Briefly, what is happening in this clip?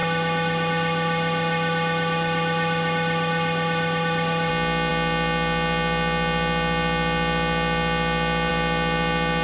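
A steady electrical hum with many evenly spaced overtones.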